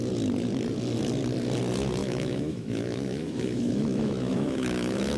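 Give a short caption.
Sidecarcross racing outfits' motocross engines revving on the track, their pitch rising and falling with the throttle.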